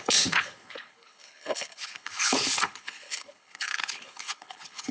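Glossy pages of a book being turned and handled, with several short paper rustles and flaps.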